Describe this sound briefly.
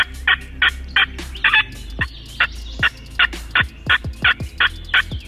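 Eastern wild turkeys calling at dawn.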